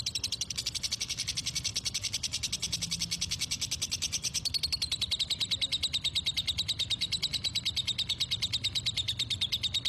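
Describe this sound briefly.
Lovebird ngekek: one long unbroken chattering trill of rapid, sharp high notes, with no pause.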